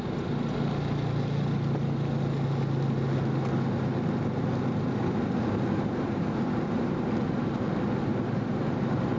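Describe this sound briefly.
Boeing 737-700 rolling out on the runway just after touchdown, heard from the cockpit.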